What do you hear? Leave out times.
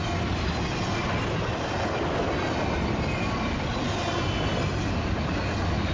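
Union Pacific double-stack container train rolling past at a steady level, its well cars' wheels clicking regularly over the rail joints.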